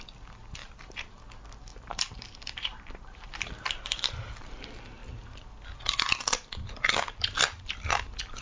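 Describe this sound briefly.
Close-up eating of sauced crayfish: shells cracking and crackling as they are pulled apart by hand, mixed with biting and wet chewing of the meat, in irregular bursts of sharp clicks.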